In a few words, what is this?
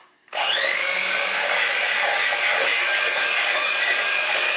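hand mixer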